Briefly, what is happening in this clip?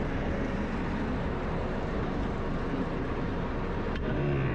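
Diesel engine of a compact earthmoving machine running steadily while working.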